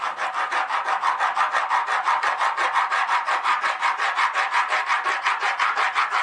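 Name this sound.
cake leveler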